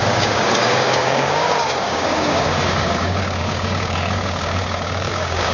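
Datsun off-road 4x4's engine pulling under load as the truck crawls over rough, rutted ground. The revs ease off about two seconds in, then it runs steadily at low revs.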